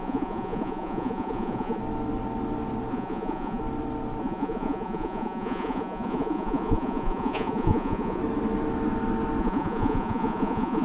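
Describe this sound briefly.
Steady low hum.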